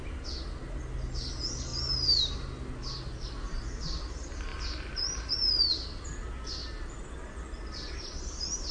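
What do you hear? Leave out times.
Blue-winged minla calling.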